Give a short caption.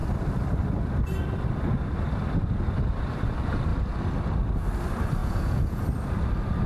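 Steady wind rush and road noise while riding a motorcycle through city traffic, with a faint steady whine throughout.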